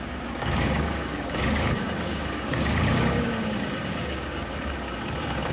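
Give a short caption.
Massey Ferguson 5245 DI tractor's diesel engine idling just after being started, with a few brief surges in loudness.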